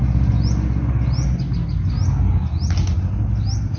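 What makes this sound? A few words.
bird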